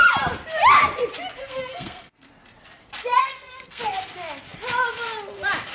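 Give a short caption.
Young girls shouting, squealing and laughing as they bounce on a trampoline.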